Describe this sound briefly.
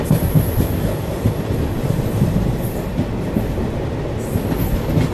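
Passenger coach of an express train running at speed: a steady rumble of the wheels with rhythmic clickety-clack over the rail joints.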